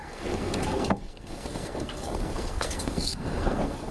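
A plastic tarp being pulled off a sawmill, rustling, with a few sharper crinkles, and wind on the microphone.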